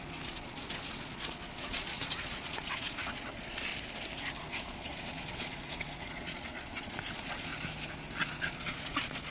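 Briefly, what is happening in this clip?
Two small dogs play-fighting on leaf litter and grass: scuffling and rustling with panting and a few short whines.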